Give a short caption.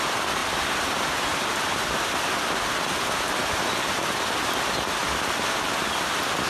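Steady rush of water, rain and runoff in a muddy rivulet.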